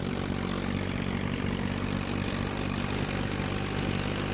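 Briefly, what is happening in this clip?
Diesel tractor engine running at a steady speed while pulling a heavily loaded trolley along the road, mixed with tyre and road noise.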